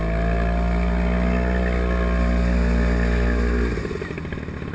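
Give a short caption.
Villiers 9E single-cylinder two-stroke engine of a Pengor Penguin amphibious ATV running while the vehicle is afloat.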